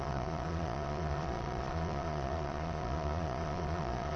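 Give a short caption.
Airbus A320-232 flight deck during the climb after takeoff: a loud, steady drone of the engines and the airflow around the cockpit.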